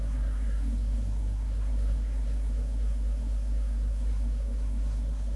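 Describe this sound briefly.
Steady electrical mains hum, one unchanging low drone with its overtones; no sound of the hand mixing the dough stands out above it.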